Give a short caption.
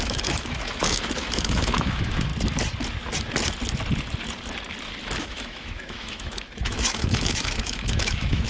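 Mountain bike clattering and rattling as it rides down rough, rocky singletrack, picked up through a phone strapped to the handlebars: constant rapid knocks and jolts.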